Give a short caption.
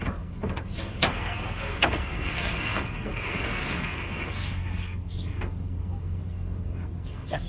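A thin aluminum sheet being slid across metal drawer slides.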